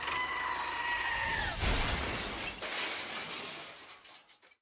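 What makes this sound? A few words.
engine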